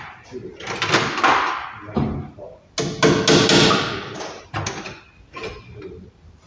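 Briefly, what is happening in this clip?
Metal hand tools clanking and knocking, about a dozen sharp strikes in loose groups of two or three, each ringing on briefly in the echo of a large workshop.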